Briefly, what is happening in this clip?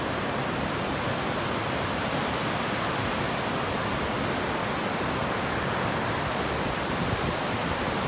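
Chippewa Falls and the rapids below it: a steady, even rush of falling and running water.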